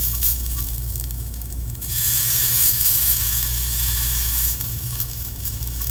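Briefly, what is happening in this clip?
Bracken fern stems sizzling in hot olive oil in a tiny frying pan while they are stirred with a small wooden spatula.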